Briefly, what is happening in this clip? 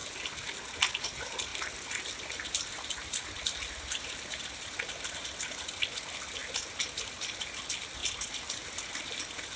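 Steady rain falling: a constant hiss with many sharp, irregular drop splashes on top.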